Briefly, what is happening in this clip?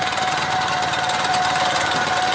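Motor Sich walk-behind tractor's engine running steadily under load, pulling a shaker-type potato digger through the soil. It is a steady, even mechanical clatter with a constant high whine.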